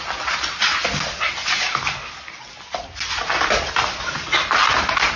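Two dachshunds play-wrestling, making short, irregular dog noises, loudest about five seconds in.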